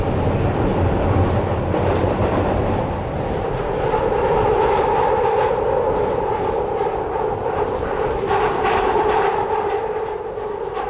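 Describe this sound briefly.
Passenger train running past on the rails.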